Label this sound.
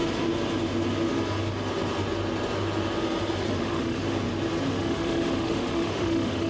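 elevator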